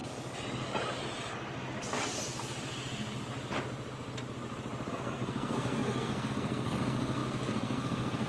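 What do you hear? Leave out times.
Railway passenger coaches rolling past close by, their wheels clacking irregularly over rail joints with a brief squeal.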